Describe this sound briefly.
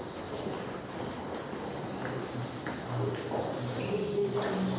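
Indistinct voices of people talking at a distance in a large room, in scattered fragments.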